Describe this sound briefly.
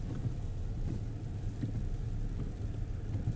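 Vehicle driving slowly over a snow-covered track, heard from inside the cabin: a steady low rumble of engine and tyres on snow.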